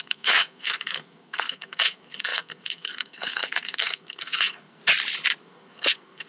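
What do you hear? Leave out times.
Small plastic zip-lock bags of diamond-painting drills being handled one after another, their plastic rustling with many short crackles and the drills shifting inside.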